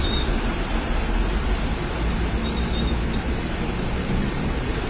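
A vehicle ploughing through deep floodwater: a steady rush and churn of water pushed aside by its bow wave, over a low rumble.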